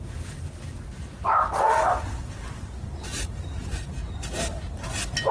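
A dog barks, once about one and a half seconds in and again near the end, over faint scrapes of a garden shovel in loose soil.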